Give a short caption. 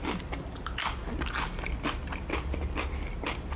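A person chewing a cheese- and sauce-covered tortilla chip.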